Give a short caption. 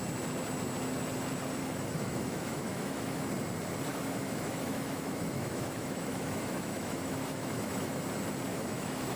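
Electric motor and propeller of a ParkZone Spitfire radio-control model plane in flight, heard from its onboard camera with heavy wind rush over the microphone.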